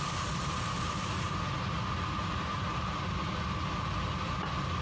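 Milk poured into a hot skillet of sautéed mushrooms and onions, a hiss that cuts off about one and a half seconds in, over a steady background drone. A single light click near the end.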